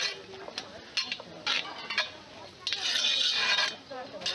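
Large metal spoon scraping and stirring diced vegetables in a cast-iron Dutch oven, with clinks of the spoon against the iron. The scrapes come in several strokes; the longest starts about two and a half seconds in and runs about a second.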